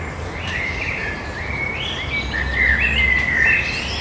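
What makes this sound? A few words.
birds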